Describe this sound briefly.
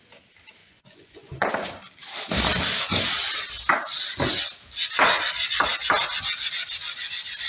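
Wooden panel sanded by hand with a sanding block in quick back-and-forth strokes.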